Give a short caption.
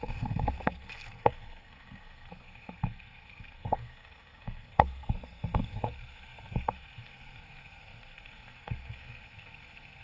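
Wind rush and rattling knocks picked up by a helmet camera on an adventure motorcycle riding over a rocky dirt trail.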